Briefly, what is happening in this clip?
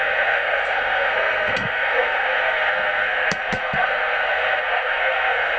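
Yaesu FT-857D HF transceiver receiving on 40 metres LSB, its speaker giving a steady band hiss with a few faint clicks. No switch-mode power-supply interference is indicated on this band.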